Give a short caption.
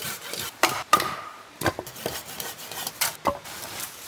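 Dry dead wood being handled for firewood.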